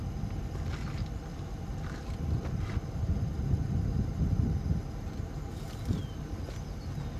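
Steady low rumble of a car idling, with a few faint clicks.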